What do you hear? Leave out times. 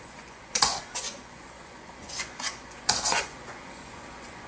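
Metal spoon knocking and clinking against the side of a stainless steel stockpot while stirring soup: scattered sharp clinks.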